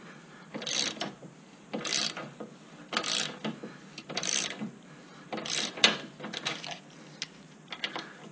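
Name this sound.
ratchet wrench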